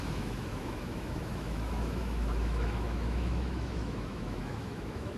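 City street traffic: cars driving past close by, with a low rumble that swells about two seconds in and eases after four.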